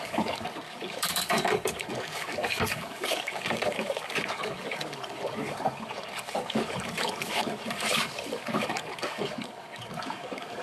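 A landing net with a caught fish is handled aboard a small boat: water trickles and drips from the net amid irregular knocks and rattles. The loudest cluster of knocks comes about one and a half seconds in.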